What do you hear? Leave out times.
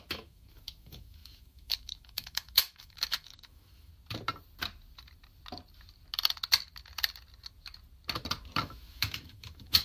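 Hard plastic toy robot parts clicking and rattling as a DX Kerberios combining robot is handled and its pieces are pulled off and snapped into place. The clicks come irregularly.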